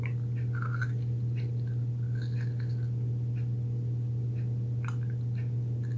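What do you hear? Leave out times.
A person chewing dry cookie cereal.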